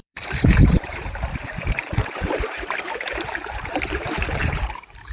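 River water splashing and gurgling as a hand is dragged through it beside a canoe, a continuous run of small splashes that stops about five seconds in.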